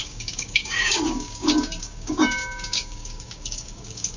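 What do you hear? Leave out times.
Hot oil crackling and spattering in an iron kadai as leftover onion bits fry, a fast patter of fine pops.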